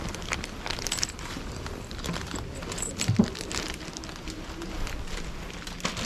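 Crinkling and rustling with scattered light clicks, and a single dull thump about three seconds in.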